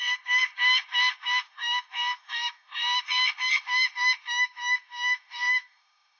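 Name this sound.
falcon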